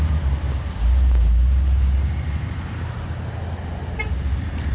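Low rumble of outdoor vehicle noise, louder for a while about a second in, with a short car horn toot about four seconds in.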